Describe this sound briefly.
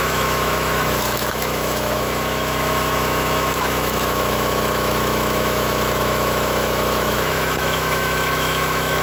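Small gasoline engine of a hydraulic log splitter running steadily, its tone shifting a few times as logs are split, with a few short sharp knocks.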